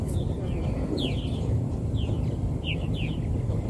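Small birds chirping: a string of short, quick, falling chirps, several to the second in places, over a steady low rumble.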